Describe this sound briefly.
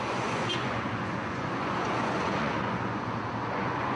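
Road traffic.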